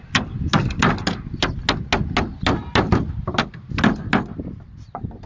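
A hammer driving nails into wooden battens laid on a plank panel: a quick run of sharp blows, about three to four a second, thinning to a few lighter taps near the end.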